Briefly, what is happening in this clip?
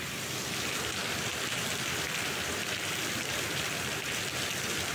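Steady rain falling, an even hiss of drops throughout.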